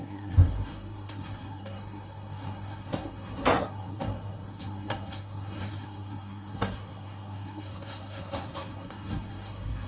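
Bathroom cleaning items being handled and set down: scattered knocks and clatters, the loudest about three and a half seconds in, over a steady low hum.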